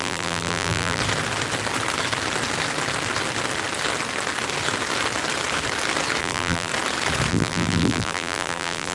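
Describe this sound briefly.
Steady rain falling on the lake and on an umbrella overhead. A few dull low thumps come through.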